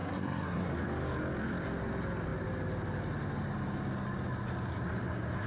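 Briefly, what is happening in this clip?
Dirt late model race car's V8 engine heard from inside the car, running hard with its note falling and rising through the turns over heavy wind and track noise. The car is running on a completely flat tyre.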